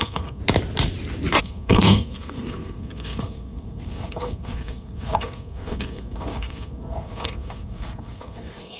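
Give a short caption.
Hand-tool and handling noises on a workbench: small clicks and scrapes of a socket-extension screwdriver on the screws of a Honda ST1100 aluminium oil pump, the pump and tool knocking and rustling against cardboard.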